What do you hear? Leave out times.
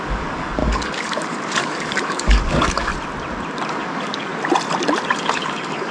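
River water running steadily, with irregular small splashes and ticks on top and a few low thumps.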